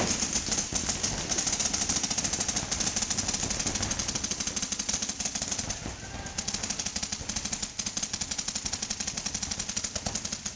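Paintball markers firing in rapid strings, many overlapping shots a second, with a short lull a little past the middle.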